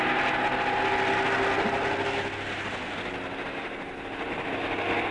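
Sea water washing against a concrete seawall, a steady rush that eases off about halfway through. A few sustained low tones sound under it early on.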